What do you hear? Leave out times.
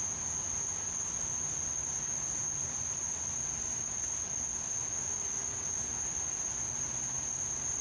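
Night insects trilling in one steady, unbroken high-pitched note, over a faint low rumble.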